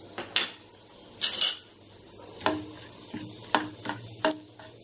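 A spatula stirring in a nonstick frying pan, giving several light knocks and scrapes against the pan, over a faint sizzle of whole cumin seeds, cinnamon and black cardamom starting to fry in hot oil for a tadka.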